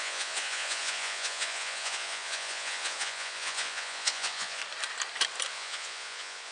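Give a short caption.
Model railway freight train of covered hopper wagons rolling past on the track.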